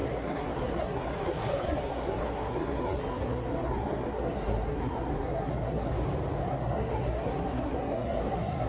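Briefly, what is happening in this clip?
São Paulo Metro Line 4-Yellow train sounds over a steady rail rumble: the electric traction motors whine rising in pitch as a train accelerates out of the station, and later a whine falls in pitch as a train slows.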